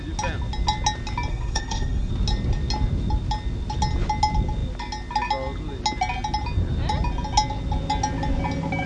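Bells on grazing livestock clinking irregularly, over wind rumble on the microphone.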